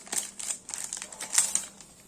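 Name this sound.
packaging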